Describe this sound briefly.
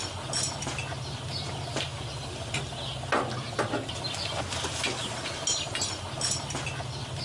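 An engine idling steadily.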